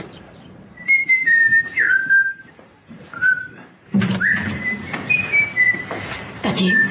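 A person whistling a short tune, a string of separate notes with a few slides between them. About halfway through, rustling and knocking noises come in under the whistling.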